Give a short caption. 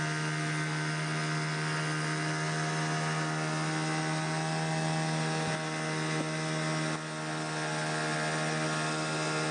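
Engine of a motorised raft running steadily at one constant pitch, loud and close.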